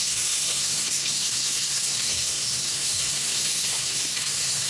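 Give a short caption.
Pork cartilage sizzling steadily as it browns in a frying pan.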